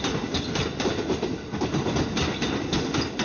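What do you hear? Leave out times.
A Kintetsu express train (1233 and 8400 series electric multiple units) passing close over a level crossing.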